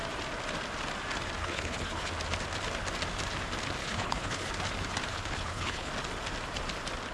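Footfalls of a pack of half-marathon runners on an asphalt road: many running shoes striking the tarmac in a dense, uneven stream of quick taps over a low steady rumble.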